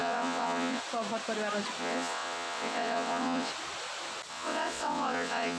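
A woman singing softly, unaccompanied, holding long drawn-out notes, over a steady rushing hiss.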